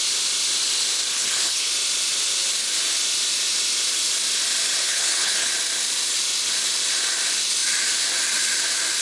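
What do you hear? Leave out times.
A 2x72 belt grinder's abrasive belt grinding the edge of a Damascus steel knife blank down to its profile.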